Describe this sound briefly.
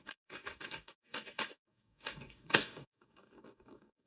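A hand tool scraping and carving a caribou antler in short, irregular strokes.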